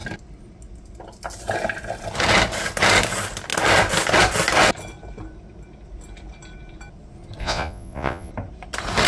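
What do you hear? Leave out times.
Kitchen food-prep sounds: dishes, bowls and utensils clattering and scraping in irregular bursts.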